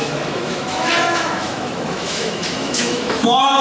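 A man's voice through a microphone and PA system over the hum of a hall. Near the end a loud, drawn-out vowel starts suddenly and is held.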